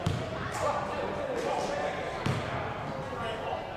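A basketball bouncing on a hardwood court, two thumps about two seconds apart, echoing in a large sports hall, over background voices.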